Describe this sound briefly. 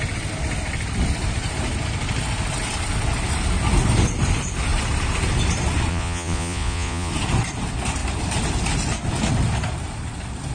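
Heavy lorry's diesel engine running as it drives slowly past through muddy, water-filled potholes, with its tyres in the water.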